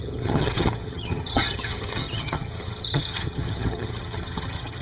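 Rummaging through a croquet set's carrying bag: plastic wrapping rustling, with a few light clicks and knocks as the pieces inside are moved.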